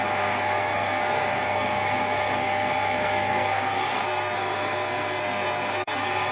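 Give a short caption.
Electric stand mixer running at a steady speed, its beater whipping egg, sugar and oil batter in a stainless-steel bowl: an even motor whine.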